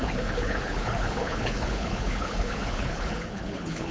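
Steady rush of running water, with a low rumble underneath.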